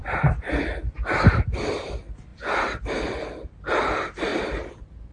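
A man breathing heavily close to the microphone: about a dozen quick, noisy breaths in and out with short gaps, then a brief pause near the end.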